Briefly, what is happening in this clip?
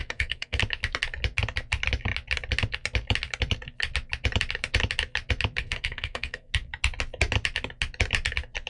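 Continuous fast typing on an XVX M68 mechanical keyboard with a walnut wood case, Medium Purple switches and MOA dye-sub PBT keycaps: a dense, unbroken run of keystrokes.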